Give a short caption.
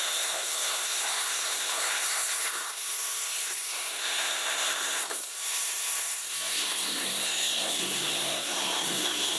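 Electric angle grinder cutting through the steel mounting tabs of a rusty mower deck, its whine wavering as the disc bites into the metal. Two long cuts.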